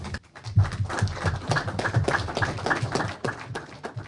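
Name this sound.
applause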